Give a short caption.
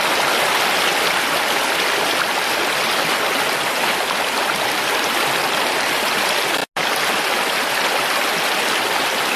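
Shallow rocky stream rushing over stones and small cascades: a steady, even rush of water.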